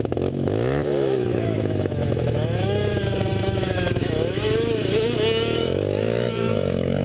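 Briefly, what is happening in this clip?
Small pit bike engines idling at a starting gate.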